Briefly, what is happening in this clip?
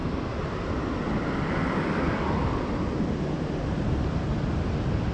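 Road traffic going by under a steady low rumble.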